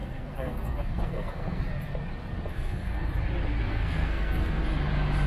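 A bus driving past close by, its low engine rumble building over several seconds and loudest near the end, where a low engine hum comes in.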